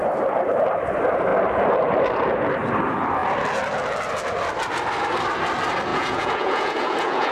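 JASDF F-15 fighter's twin Pratt & Whitney F100 turbofan engines during a display pass, a loud steady jet rush whose pitch bends and shifts around the middle as the jet goes by close.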